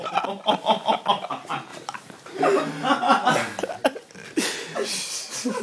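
Young men laughing hard in repeated bursts of chuckles and snickers, with a sharp smack right at the start.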